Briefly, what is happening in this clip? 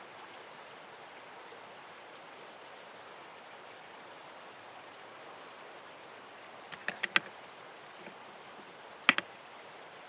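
Steady, even rush of running water.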